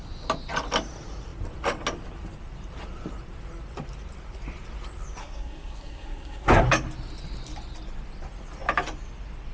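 Scattered footstep-like clicks and knocks, with one much louder single knock a little past halfway and another cluster near the end; faint bird chirps.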